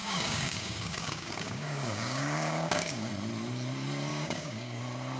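Rally car engine revving hard through a tight hairpin and accelerating away. Its pitch climbs and drops back several times as it changes gear, with two sharp cracks about three and four and a half seconds in.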